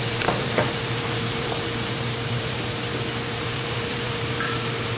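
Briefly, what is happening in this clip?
Garlic-ginger paste sizzling steadily in hot oil in a non-stick pan.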